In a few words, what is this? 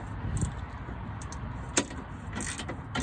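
ratchet wrench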